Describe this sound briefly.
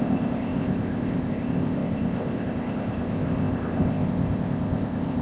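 Scania 142H truck's V8 diesel engine running steadily at full load as it drags a weight-transfer pulling sled.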